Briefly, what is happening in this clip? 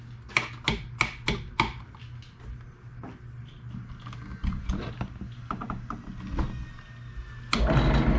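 A run of sharp clicks from handling parts.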